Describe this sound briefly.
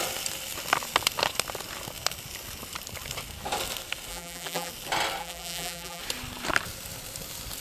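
Marinated chicken sizzling steadily over a charcoal fire, with metal tongs and the wire grill grate clicking now and then as the meat is turned.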